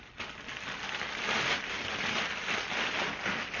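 Plastic poly mailer bag rustling and crinkling steadily as it is handled and pulled open.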